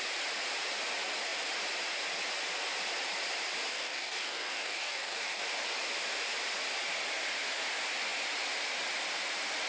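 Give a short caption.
Loud, steady hiss of high-pressure steam rushing through large pipework during steam blowing, the cleaning blow that drives debris out of new steam lines before commissioning.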